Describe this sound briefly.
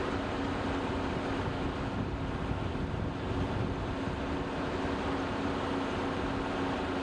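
New Holland TM130 tractor's diesel engine running steadily.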